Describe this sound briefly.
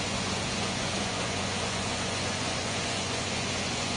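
Touchless automatic car wash blasting high-pressure water jets onto a car: a steady, loud hiss of spray over the low hum of the pump motor.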